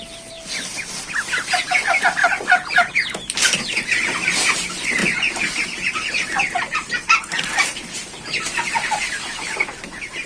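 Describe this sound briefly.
Young chickens and ducks peeping and clucking while they crowd around a feed trough, the calls coming in quick runs of short high peeps, with a few sharp knocks.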